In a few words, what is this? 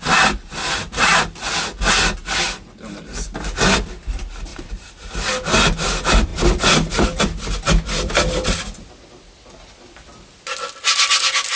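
hand saw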